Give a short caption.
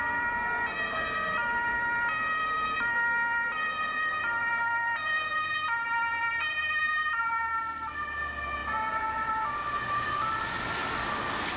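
German police two-tone sirens (Martinshorn) alternating between a high and a low note, with a steady high tone over them.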